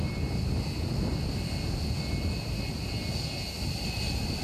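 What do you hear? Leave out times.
B-1 Lancer bomber's jet engines running.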